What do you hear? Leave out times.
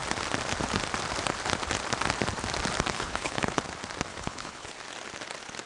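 Heavy rain falling, many separate drop hits standing out as sharp ticks in a steady hiss.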